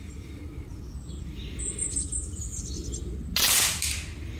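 A single shot from an FX Impact FAC air rifle firing a slug: one sharp crack about three and a half seconds in that dies away quickly, followed by a fainter click under half a second later.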